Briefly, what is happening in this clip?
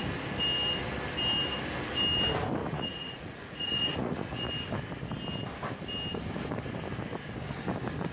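Takeuchi TB290 excavator's diesel engine and hydraulics working as it digs dirt, the engine note surging unevenly with the digging.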